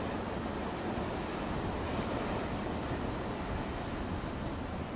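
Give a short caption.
Ocean surf breaking and washing over the rocks of a jetty, a steady rush of noise with no let-up.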